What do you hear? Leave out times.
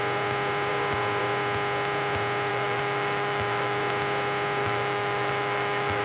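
Steady drone of a Cessna 172's engine and propeller in level flight, heard as an even hum with many fixed tones over a hiss.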